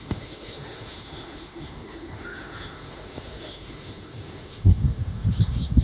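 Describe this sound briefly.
Outdoor birdsong and insects.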